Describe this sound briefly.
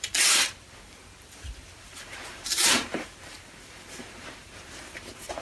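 Fabric of a quilted down jacket being torn by hand.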